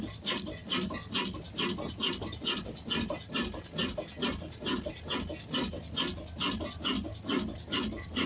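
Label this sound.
diesel engine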